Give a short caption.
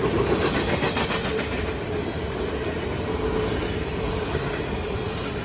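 Long freight train rolling past at a level crossing, its wheels clacking over the rail joints in repeated bursts, over a steady rolling drone with a constant tone in it.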